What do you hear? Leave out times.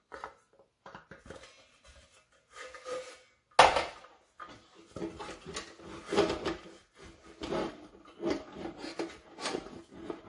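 Thin corrugated galvanized steel panels being handled and fitted together on a wooden workbench: irregular sheet-metal clatter, rattling and scraping, with several sharp metallic knocks.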